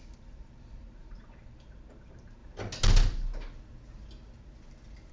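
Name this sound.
thump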